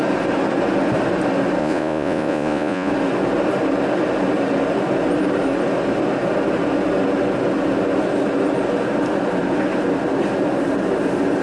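Steady, unchanging machine drone with a low hum.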